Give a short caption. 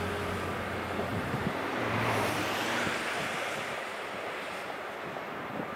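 A hauled train of 205 series cars rolls past, its rolling noise giving way to the steady noise of road traffic.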